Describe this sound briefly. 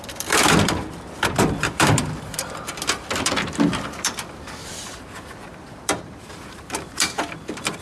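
Sheet-metal front panel and control console of a gas dryer being pried and pulled loose by hand, with scattered knocks, clunks and rattles as the retaining clips give way.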